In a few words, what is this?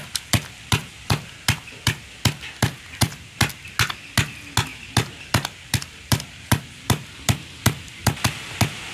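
hammer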